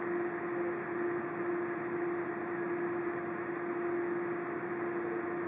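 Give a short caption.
Steady cabin hum inside an Airbus A330 rolling on the taxiway: engine and air-conditioning noise with one constant tone running through it.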